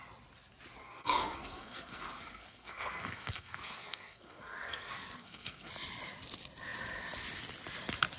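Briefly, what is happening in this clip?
Hands digging in loose, dry garden soil and handling sweet potato vines: scattered scrapes, crackles and soft knocks.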